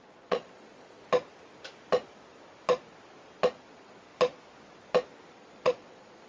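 Drumsticks playing tap strokes on a practice pad: about ten short, sharp clicks, evenly spaced at a little over one a second, with the sticks starting only two to three inches above the pad.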